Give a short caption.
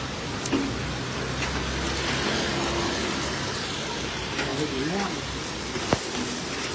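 Steady hiss and scattered crackles of fat and baste sizzling on a whole pig spit-roasting over charcoal as it is brushed.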